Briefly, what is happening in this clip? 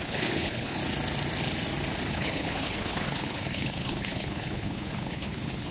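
Motorcycle engines running steadily while riding, with road and wind noise over the microphone.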